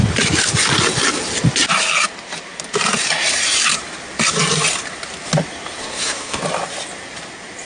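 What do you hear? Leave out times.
A person moving about and handling things.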